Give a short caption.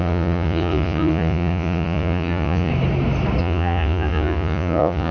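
Inside a passenger carriage of the Bernina Express train: a steady low rumble of the train running along the track, with indistinct chatter of other passengers.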